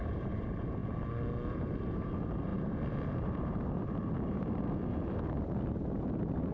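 Dodge Dart rally car on the move: engine running with its pitch rising slowly, under heavy wind and road noise. The sound cuts off abruptly near the end.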